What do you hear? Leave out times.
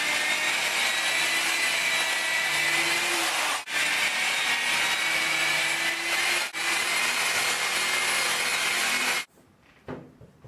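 Corded electric rotary polisher with a foam pad running with a steady whine while it buffs car paint with polishing compound.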